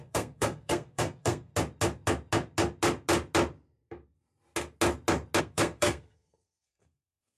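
Hammer peening copper rivets in a wooden boat's planking: a fast run of about sixteen sharp strikes, roughly five a second, then after a short pause a second run of about seven.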